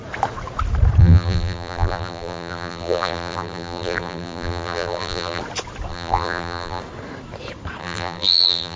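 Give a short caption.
Shallow muddy water sloshing and splashing as a person wades and reaches into it with the hands.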